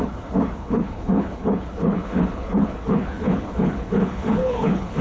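Steam locomotive working under steam, its exhaust beating evenly at about three beats a second.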